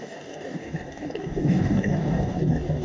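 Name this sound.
scuba regulator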